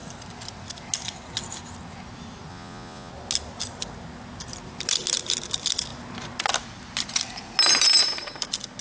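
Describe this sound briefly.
Metal clinks, taps and rattles as new honing stones and their small pins are handled and fitted onto a spring-loaded three-stone cylinder hone on a wooden bench.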